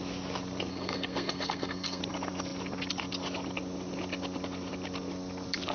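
Close-miked chewing of a shawarma wrap: soft, wet mouth clicks. It ends with a fresh bite into the wrap, a cluster of sharper crackly clicks.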